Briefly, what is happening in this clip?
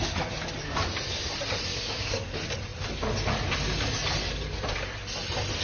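Automatic rapid test kit assembly machine running.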